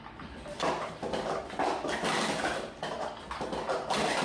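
Gold plastic sport-stacking cups clattering quickly on a stacking mat as they are stacked up and down at speed in a timed run, a dense stream of light clicks and clacks.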